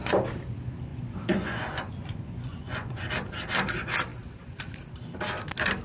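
Old base-coat paint being scraped and peeled off a car's wheel-arch panel, in short irregular scrapes and crackles. The paint is letting go with very little effort, easy to come off.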